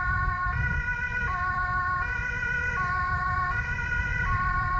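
Swiss police car's two-tone siren, heard close up from the car's roof, switching back and forth between a higher and a lower tone about every three quarters of a second. A steady low rumble runs underneath.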